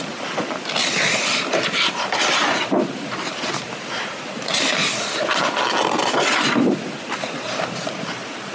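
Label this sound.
paper pages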